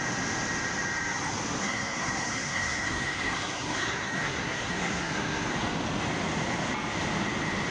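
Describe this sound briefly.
3-Hi roughing mill and roller table of a hot steel rolling mill running under load as a hot billet is rolled, a steady heavy industrial din.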